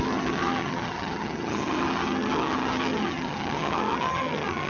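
An engine revving up and down several times, its pitch rising and falling in smooth sweeps.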